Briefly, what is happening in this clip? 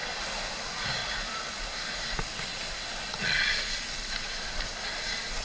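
Mountain bike ridden on a dirt forest singletrack, heard faintly.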